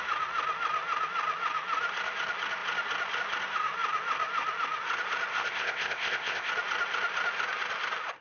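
SM-202A mini portable electric sewing machine running steadily, stitching through cloth: a fast even rattle of the needle mechanism with a wavering whine from its small motor, stopping abruptly near the end.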